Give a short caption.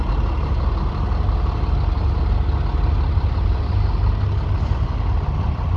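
Truck engine idling steadily.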